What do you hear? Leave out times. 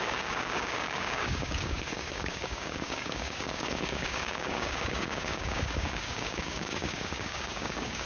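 Rain falling on garden leaves, plants and the ground, a steady hiss full of separate drop hits.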